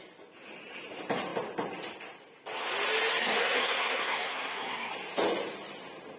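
Corded electric drill running under load in two bursts: the first starts suddenly about two and a half seconds in and runs for about two and a half seconds, the second is shorter, near the end. Before it, a few light clicks and knocks of metal furring being handled.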